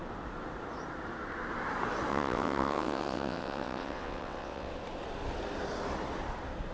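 Rushing wind and road noise from riding an e-mountain bike along a town street, swelling loudest about two to three seconds in.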